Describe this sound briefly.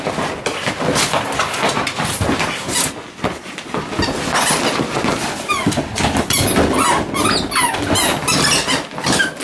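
Beagle biting, pawing and wrestling a giant inflatable vinyl rubber duck: the vinyl squeaks over and over as it rubs.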